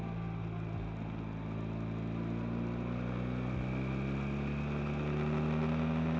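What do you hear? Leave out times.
BMW F 800 GS parallel-twin engine pulling under way, its note rising slowly.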